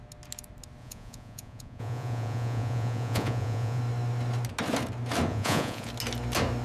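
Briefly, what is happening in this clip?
Refrigerator compressor motor running under test.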